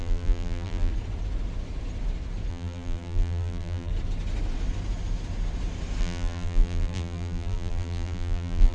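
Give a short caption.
Goods truck driving on the road, its engine and road noise giving a steady low rumble, with horns tooting.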